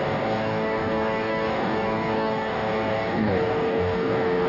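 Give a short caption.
Triumph Thunderbird 650cc parallel-twin engine of a racing sidecar outfit, heard onboard at full race pace.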